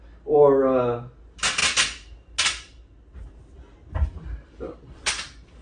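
Sharp clicks and knocks from the folding sofa bed's metal frame and backrest hinges as the upholstered backrest is raised and folded: a quick run of three clicks about one and a half seconds in, another soon after, a couple of duller thumps, and one more click near the end.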